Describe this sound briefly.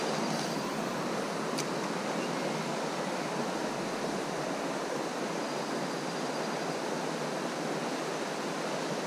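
Steady, even rushing of a small stream's flowing water.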